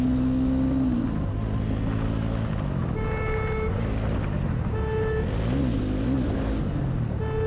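Motorcycle running with its exhaust removed as it is ridden, the engine note dropping about half a second in and later rising and falling. A horn gives three short beeps.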